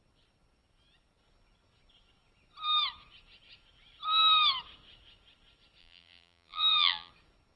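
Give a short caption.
Cougar kittens whistling.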